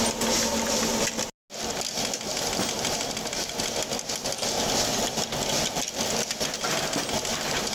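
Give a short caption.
Small motor-driven bolt-threading machine running, its spinning die head cutting threads onto steel coach-bolt blanks with a steady, rapid mechanical clatter.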